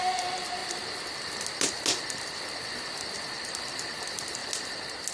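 Wood campfire crackling, with a few sharp pops (two about two seconds in, another near the end), over a steady high trill of insects.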